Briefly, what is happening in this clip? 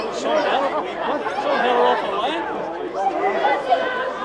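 Overlapping chatter of many voices at a football ground, with no single speaker standing out.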